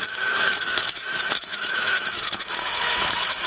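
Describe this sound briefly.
RC rock crawler's motor and geared drivetrain whining, the pitch rising and falling with the throttle, while the chassis rattles and clicks over the rough ground.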